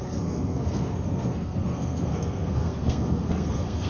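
Steady low rumble of a passenger train rolling along the track, heard from inside the carriage.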